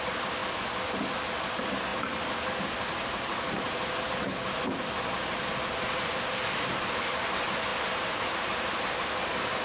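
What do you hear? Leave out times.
Steady hiss of the Mitsubishi ASX's 1.8-litre engine left idling to warm up the CVT, with a faint steady hum. Several short knocks come from the plastic wheel-arch liner being pushed into place.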